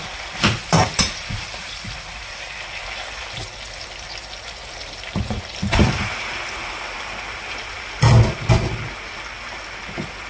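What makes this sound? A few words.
frying pan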